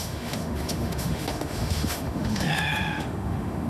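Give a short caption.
Shoes stepping and scuffing on a concrete throwing circle.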